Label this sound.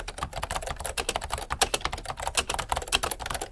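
computer keyboard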